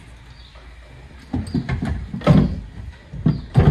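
A quiet stretch, then from about one and a half seconds in a series of loud, irregular knocks and clunks, six or so, from something being handled.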